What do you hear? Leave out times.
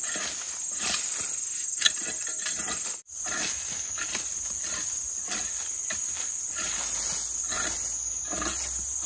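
Metal garden rake scraping through dry, cloddy soil in repeated irregular strokes, over a steady high insect drone.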